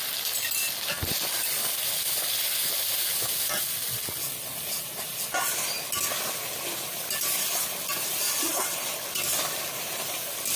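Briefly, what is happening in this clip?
Spiced yogurt masala frying and sizzling in hot oil in a kadai. A metal spatula stirs it, scraping and tapping against the pan at irregular moments.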